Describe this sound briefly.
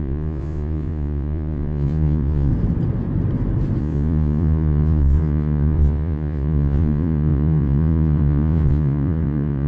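Volkswagen car heard from inside the cabin while driving: a steady low rumble of engine and road noise that swells and eases a little as the car's speed changes.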